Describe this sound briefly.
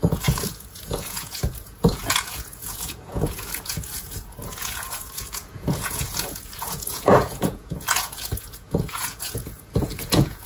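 Hands kneading a soft, oily milk-powder dough in a glass bowl: faint, irregular squishing and crackling, with a couple of sharper clicks.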